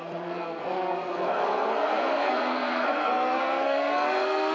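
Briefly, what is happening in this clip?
Racing car engines under hard acceleration, one car after another. Each engine revs up through the gears, climbing in pitch and dropping sharply at every upshift.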